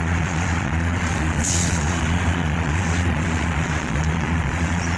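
Steady background hum of city traffic, a low rumble with a brief hiss about one and a half seconds in.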